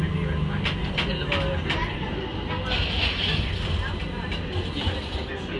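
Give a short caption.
Tram running, heard from inside the car.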